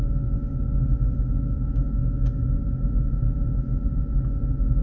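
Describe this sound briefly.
Room tone: a steady low hum with two faint steady whining tones, unchanging throughout, with a few faint clicks.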